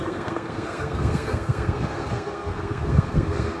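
Wind rushing over the microphone of a moving bicycle, with a steady low rumble from riding over the paved road.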